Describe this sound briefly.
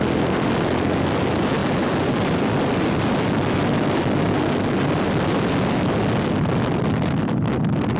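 Motorcycle riding at road speed: a loud, steady rush of wind on the microphone with the engine running underneath.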